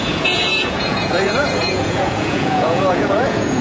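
Street traffic noise with a horn tooting briefly about half a second in, then indistinct talking voices of people in the crowd.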